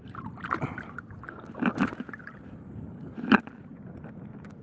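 Shallow seawater sloshing and lapping around a wading angler, with a few short splashes, the loudest about three and a half seconds in.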